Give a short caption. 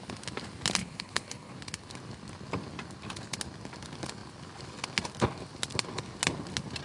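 Small wood fire in a stainless steel fire pit crackling and popping.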